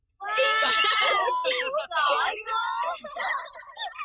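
Loud, high-pitched shrieking voices: one long cry starting about half a second in, then shorter squeals that rise and fall.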